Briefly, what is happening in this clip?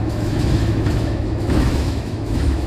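Scania K230UB bus's diesel engine heard from inside the cabin near the front: a steady idle hum.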